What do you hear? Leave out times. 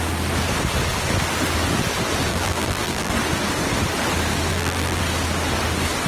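Seawater rushing and hissing in the bow wave of a moving boat, with wind buffeting the microphone and a steady low hum underneath.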